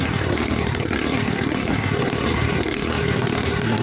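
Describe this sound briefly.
Engine-driven rail grinding machine running steadily, its grinding stone cutting down a fresh rail weld.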